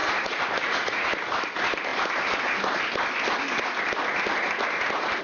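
Audience applauding: loud, steady clapping from many people.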